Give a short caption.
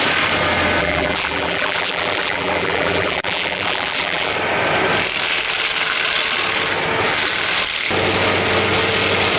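Caterpillar 345 long-reach excavator's diesel engine running under load while its boom-end attachment tears through brush, with dense cracking and splintering of branches.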